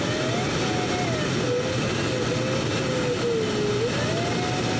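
Airflow rushing past a glider's canopy in flight, with an audio variometer's continuous tone sliding slowly up and down in pitch.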